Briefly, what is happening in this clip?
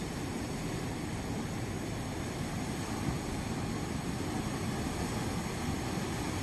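Ocean surf breaking over rocks and sand: a steady, low rushing wash.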